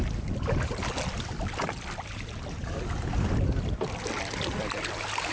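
Wind buffeting the microphone, with water splashing and sloshing around a landing net and a hooked ray at the surface beside a boat's hull, and a few short knocks.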